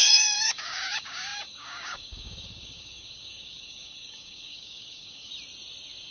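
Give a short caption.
Long-tailed shrike nestlings give shrill, wavering begging calls in two bursts while being fed.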